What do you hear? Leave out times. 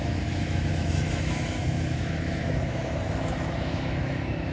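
Steady low drone of a distant engine running.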